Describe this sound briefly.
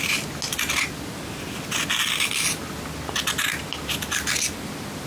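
Metal spatula scraping and crumbling a baked powder blusher out of its clear plastic compact. There are a few separate sharp clicks.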